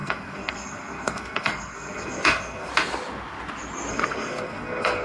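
Scattered sharp clicks and taps from handling a small tube of JB Weld hardener and its cap while piercing its seal and squeezing it out onto an aluminium sheet. The loudest tap comes about two and a half seconds in.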